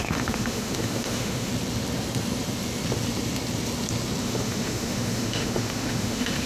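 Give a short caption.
Asparagus sizzling steadily in a hot skillet, with a few light clicks of a spoon against a small bowl as a breadcrumb-and-parmesan crumble is sprinkled on.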